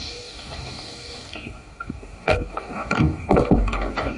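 Handling noise from a largemouth bass gripped by the lip at the side of a boat: a sharp knock about halfway in, then a quick cluster of louder knocks and thuds about a second later.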